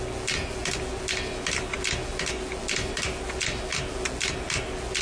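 Sharp mechanical clicks, about three a second at uneven spacing, as the moving parts of a Seeburg Tormat electrical selector are worked by hand.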